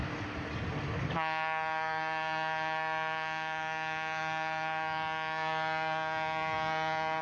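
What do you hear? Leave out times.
Diesel locomotive air horn blowing one long steady blast as the train approaches a grade crossing.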